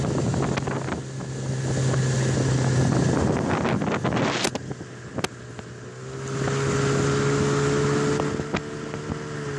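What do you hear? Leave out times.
HDX T9.8 BMS two-stroke outboard running at a steady high speed, pushing the inflatable boat on the plane.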